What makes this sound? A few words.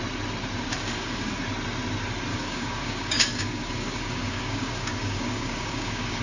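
ladle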